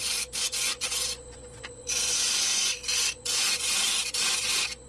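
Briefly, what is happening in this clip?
Laguna Revo 18|36 wood lathe running with a steady hum while a turning gouge cuts the spinning Afghan pine blank, sending off shavings: loud, hissing cutting noise in three spells, the first two broken up into stop-and-start cuts, with a quieter stretch of just the lathe running in between.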